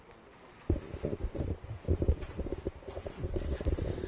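Microphone handling noise: a run of irregular low thumps and rumbling that starts suddenly about a second in, after a quiet moment of room tone.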